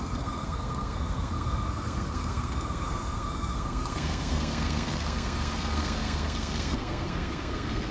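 Battered striped bass pieces sizzling steadily as they deep-fry in a pan of hot oil, the sizzle growing brighter about four seconds in.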